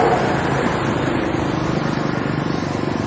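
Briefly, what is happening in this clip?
Outdoor street ambience with road traffic passing.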